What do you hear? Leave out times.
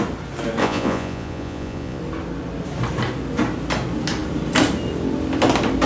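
Irregular light clicks and knocks, a dozen or so, from small hard objects being handled.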